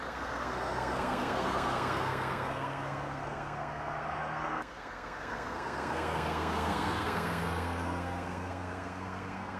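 Electric motors and gearboxes of a Huina remote-control excavator whirring as the upper body swings and the arm works, swelling and easing twice with a few steady low tones that shift in pitch. The sound breaks off abruptly just before halfway and picks up again.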